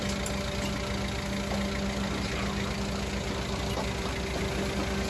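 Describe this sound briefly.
Truck engine idling steadily, a constant low hum.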